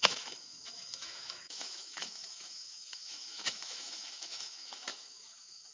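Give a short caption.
Outdoor ambience: a steady high-pitched insect drone with scattered sharp clicks and rustles.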